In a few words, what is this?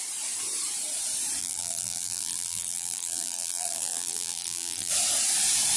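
waterfall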